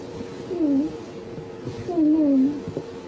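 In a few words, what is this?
vocalization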